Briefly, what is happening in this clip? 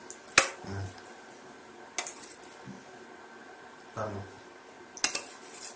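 A metal spoon clinking and scraping on a stainless steel plate as it cuts into soft colostrum pudding.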